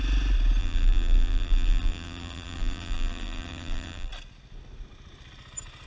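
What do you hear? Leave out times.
Husqvarna dirt bike engine running under throttle, heard from on board the bike.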